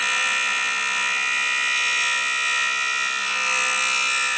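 JoolTool's spinning 120-grit ceramic abrasive disc grinding the point of a steel drill bit: a steady, high-pitched whine with a grinding hiss.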